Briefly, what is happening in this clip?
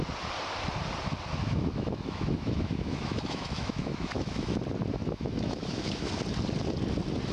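Wind blowing across the microphone.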